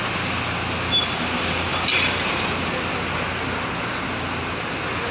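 Steady street traffic noise, with a few short sharp sounds about a second and one and a half seconds in.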